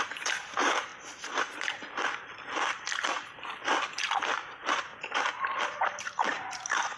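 Close-miked crunching and chewing of reshaped ice soaked in thick matcha tea, in quick irregular crunches, several a second.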